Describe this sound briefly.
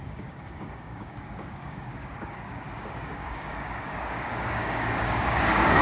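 A First Great Western High Speed Train (InterCity 125) passing through at speed.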